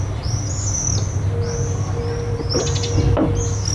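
Small songbirds chirping again and again, short high downward-sliding notes, over a steady low background rumble. A single light knock sounds about three and a half seconds in.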